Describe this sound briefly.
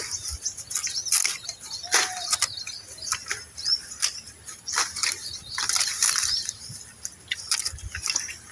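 Hand pruning shears snipping the shoots of young guava plants.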